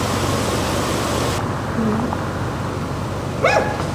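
A dog barks once, briefly, near the end, over steady background noise.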